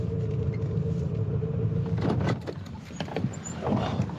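Van engine idling steadily, then switched off suddenly about two seconds in. Clicks and knocks follow as the driver's door is opened and the driver climbs out.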